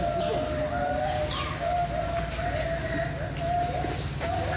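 Birds calling in the background: a repeated note broken into short segments, with a few brief high chirps.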